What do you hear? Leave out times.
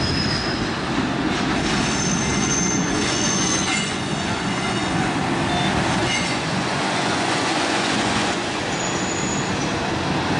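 Train hauled by an ED76 electric locomotive rolling past on the rails.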